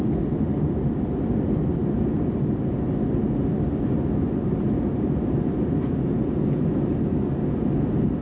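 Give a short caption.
Jet airliner cabin noise in flight, heard from a window seat over the wing: a steady, deep rush of engine and airflow noise, with a faint steady hum above it.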